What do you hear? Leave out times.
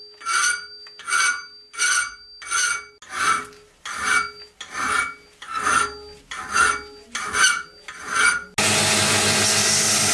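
A hand file rasping across a steel cleaver blade in about thirteen even strokes, each with a ringing tone.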